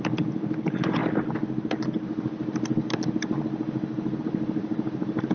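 Computer keyboard typing: irregular single keystrokes, with short pauses between them, as numbers are entered one at a time. A steady low hum runs underneath.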